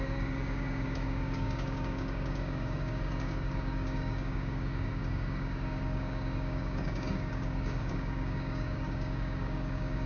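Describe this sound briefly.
Vehicle engine running steadily at idle.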